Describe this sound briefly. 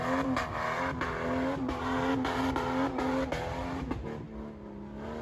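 Off-road 4x4's engine revving under load as it climbs a steep dirt trail, its pitch rising and falling with the throttle, with scattered sharp knocks.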